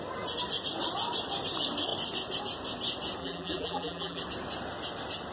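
A rapid, even run of high-pitched chirps, about seven a second, starting about half a second in and slowly growing fainter.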